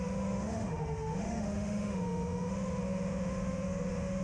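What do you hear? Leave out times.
Brushless motors of a 5-inch FPV freestyle quadcopter (T-Motor F40 Pro II motors with Azure 5140 propellers) whining steadily in low cruising flight.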